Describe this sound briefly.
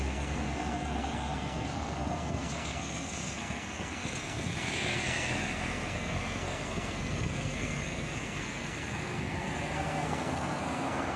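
Loaded diesel cargo trucks driving past one after another, engines running and tyres on the road.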